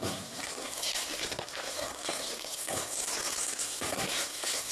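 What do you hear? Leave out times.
Foil-wrapped baseball card packs and their cardboard hobby boxes being handled: irregular crinkling and rustling as the packs are pulled from the box and stacked, with two brief pauses.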